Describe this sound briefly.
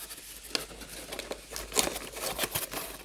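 A cardboard box being handled and closed.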